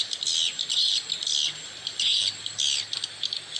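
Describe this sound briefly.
Recorded swiftlet calls, a lure sound for a swiftlet house, played through a pair of tweeters from a Piro MW-88 call-sound player: rapid high chirps and twitters in irregular clusters, over a faint low hum.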